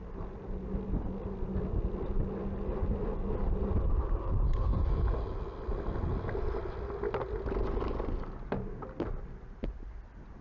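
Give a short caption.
Wind buffeting the microphone of a bicycle-mounted camera over the rumble and rattle of the bike rolling along path and road.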